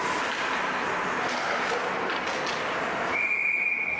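Ice hockey rink noise of skates, sticks and puck, with a few sharp clicks. Near the end a referee's whistle gives one long, steady blast that stops play.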